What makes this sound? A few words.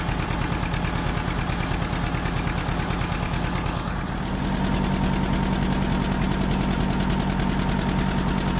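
tractor engine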